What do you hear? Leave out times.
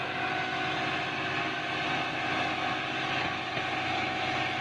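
Diesel engines of a Massey Ferguson 375 and a Fiat tractor running hard at high, steady revs, straining together under the heavy pull of a stuck, loaded trolley.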